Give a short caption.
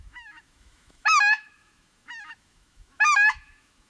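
Goose call blown by a hunter: a fast run of about ten short honks.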